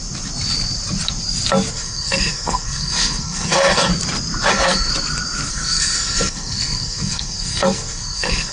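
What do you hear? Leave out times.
Insects chirring steadily in the background, with a handful of sharp metallic clinks and taps from a wrench working the hydraulic valve fittings of a log splitter.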